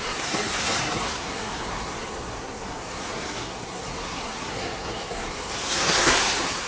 3. waves, close recording, beach, portugal
A very close recording of waves coming to the beach. I did it to get more details on the small differenc sounds waves are producing.
beach, portugal, sea, shore, water, waves